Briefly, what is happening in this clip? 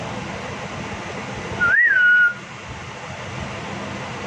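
Male cockatiel calling for attention.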